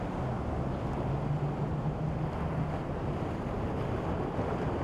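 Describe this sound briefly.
Rough waves and surf churning through an ocean inlet, with wind buffeting the microphone.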